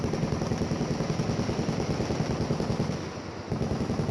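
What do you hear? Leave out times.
Sustained full-auto machine-gun fire from the firing line: a dense, continuous rattle of shots that drops off briefly a few times before picking straight back up.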